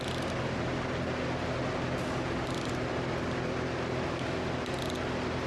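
Short bursts of ratchet clicks as a long ratchet is worked back and forth on the bolts of a Honda D16 cylinder head, over a steady background hum like a shop fan.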